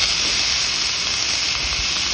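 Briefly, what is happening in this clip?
Beef-wrapped dureup rolls sizzling and frying on a hot griddle pan.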